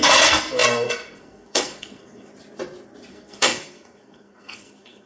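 Serving ladle scraping and knocking against the pot and plates as curry is dished out. A longer clatter comes at the start, then about five single sharp clinks, roughly a second apart.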